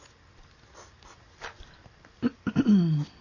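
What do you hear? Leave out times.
Colored pencil scratching on paper in light, repeated strokes.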